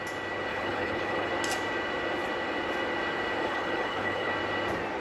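Manual lathe running under power, a steady motor hum and high gear whine with a few faint ticks, then switched off about five seconds in and starting to coast down as the chuck slows.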